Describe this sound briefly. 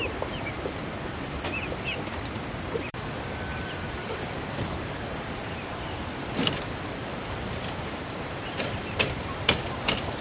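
Steady high-pitched drone of forest insects.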